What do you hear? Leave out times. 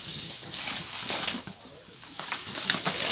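Grapes being handled for pekmez.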